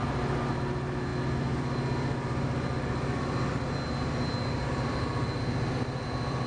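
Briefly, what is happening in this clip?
EMD F40PH-series diesel-electric passenger locomotive idling.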